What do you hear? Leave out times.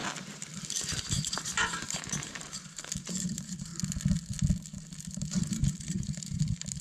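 Kindling fire crackling in a small steel wood-burning stove, with many irregular small sharp cracks as the flames take hold.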